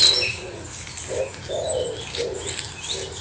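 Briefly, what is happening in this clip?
Garden songbirds singing.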